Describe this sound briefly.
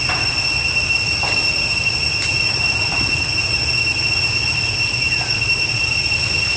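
Steady, high-pitched insect drone holding one unbroken tone, with a few faint short chirps scattered over it.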